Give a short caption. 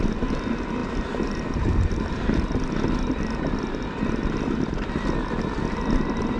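Electric mountain bike's Bosch Performance CX mid-drive motor whining steadily as it assists pedalling, over the rumble of tyres rolling on a dirt trail and wind noise on the microphone.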